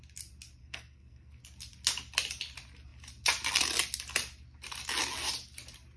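Plastic wrapping of a small mystery fidget toy being torn open and crinkled by hand, in a series of short ripping bursts that grow longer and louder through the middle.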